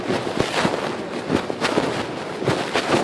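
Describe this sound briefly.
Pocket fabric rubbing and scraping against a smartphone's microphone while the wearer walks, a constant crackling rustle broken by frequent irregular pops.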